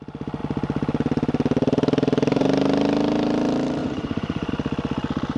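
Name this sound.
motorcycle engine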